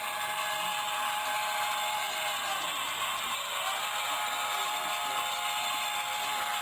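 HO scale model train running on the layout: the locomotive's small electric motor gives a steady whine over the hiss of wheels on rail, its pitch dipping and rising briefly around the middle.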